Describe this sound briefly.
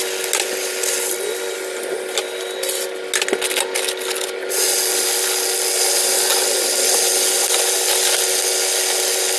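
Breaded salmon croquettes shallow-frying in hot oil in a skillet.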